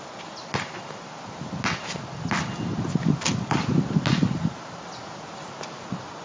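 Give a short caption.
Basketball bouncing on an asphalt court.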